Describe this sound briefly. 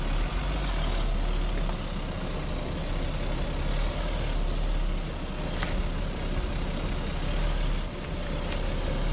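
Land Rover Discovery's 3-litre turbo V6 diesel running at low revs as the heavy 4x4 crawls over rock steps, a steady low rumble.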